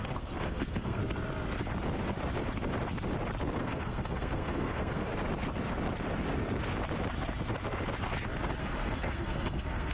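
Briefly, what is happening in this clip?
Steady wind rushing over the microphone of a Yamaha R15 V4 rider at about 80–100 km/h, with the bike's engine and road noise underneath.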